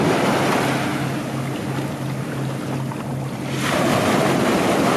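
Small waves washing up the sand at the water's edge. The wash eases off in the middle and swells again about four seconds in, over a steady low hum.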